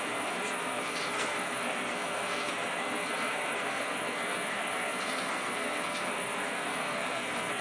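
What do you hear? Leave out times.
Choshi Electric Railway set 2001 electric train standing still at the platform, its onboard equipment giving a steady hum and hiss, with a few faint clicks.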